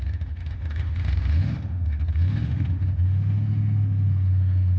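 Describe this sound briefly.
Custom 1942 Ford pickup's engine revved in a series of short blips.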